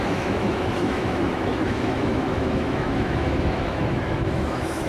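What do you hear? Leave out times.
Metra commuter train, a diesel locomotive pulling bilevel gallery cars, rolling past at close range and slowing to a stop at the station.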